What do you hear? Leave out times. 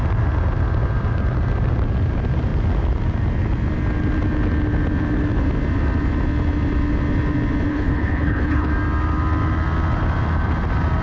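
2020 Kawasaki Ninja 400's parallel-twin engine running hard at racing speed, its note rising and falling as the rider accelerates and shifts through corners. It runs over steady wind rush on the bike-mounted camera.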